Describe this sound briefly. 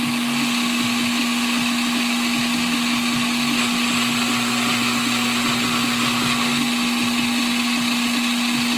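Bridgeport vertical milling machine spindle running steadily while an end mill cuts an aluminium part.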